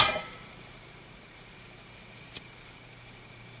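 A small mains-powered electric motor, of the kind that runs an airbrush compressor or spray-booth fan, hums steadily and switches off with a click a fraction of a second in, dying away within half a second. Then near quiet, with a few faint light ticks of handling about halfway through.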